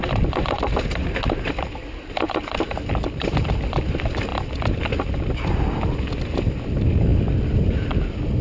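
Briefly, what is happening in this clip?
Mountain bike descending a rough dirt trail, heard through a helmet-mounted GoPro: a steady low rumble of wind buffeting and trail noise, with scattered rattling knocks from bumps.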